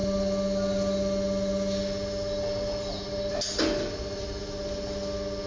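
Vertical two-station injection molding machine running with a steady whining hum, with two short sharp noises about three and a half seconds in and again near the end as it works.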